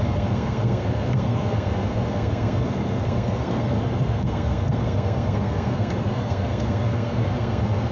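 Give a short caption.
Steady low mechanical hum.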